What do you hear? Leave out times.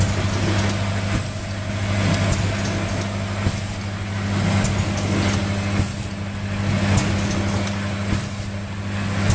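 Automatic XLR connector assembly machine running.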